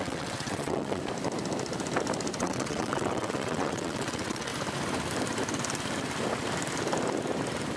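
Motorcycle engines running steadily at road speed: a rapid, even putter under a rush of air noise.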